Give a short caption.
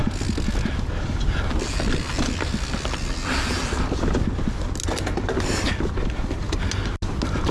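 2019 Santa Cruz 5010 mountain bike being ridden on a dirt trail: a steady rumble of wind and tyre noise.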